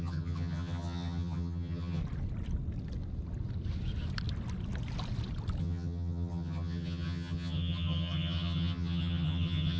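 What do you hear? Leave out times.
Wind on the microphone and water lapping against the hull of a small skiff at sea, with scattered light clicks and knocks.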